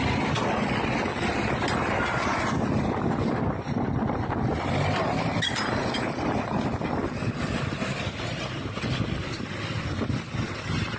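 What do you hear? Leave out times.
A large vehicle's engine running steadily, overlaid with repeated metallic clanks and knocks from a steel shipping container's door locking bars and handles being worked by hand.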